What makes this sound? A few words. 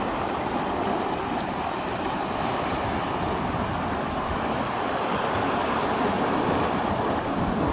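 ocean waves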